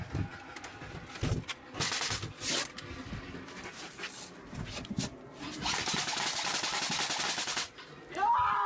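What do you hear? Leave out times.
Airsoft gun firing rapid full-auto bursts.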